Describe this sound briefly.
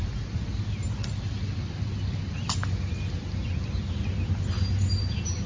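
Outdoor ambience by a pond: a steady low rumble with birds chirping now and then.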